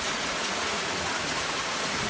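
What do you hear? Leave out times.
Fountain water splashing steadily into a stone basin and spilling over its rim.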